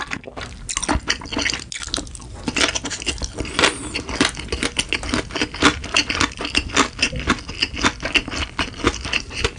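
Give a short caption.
Close-miked chewing of a sushi roll, with a steady run of wet mouth clicks and soft crunches.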